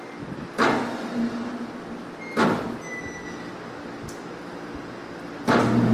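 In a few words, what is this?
lathe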